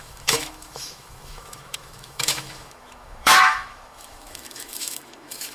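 Heavy bison meat and bone knocking against a metal surface: two duller knocks, then a loud metallic clang about halfway through that rings briefly before fading.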